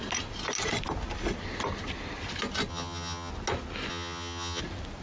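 Scattered metallic clinks and knocks of a homemade rotary chimney damper's steel stem and angle-iron frame being fitted into the brickwork by hand; the loudest knock comes about three and a half seconds in.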